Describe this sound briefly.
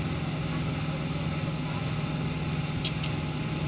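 Dive boat's motor running steadily underway, a constant low hum under the even rush of water and wind.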